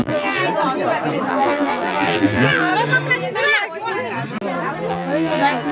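Several people talking at once: overlapping chatter.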